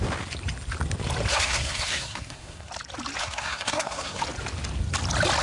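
Water splashing and sloshing in two noisy bursts, one about one and a half seconds in and one near the end, over a low steady rumble.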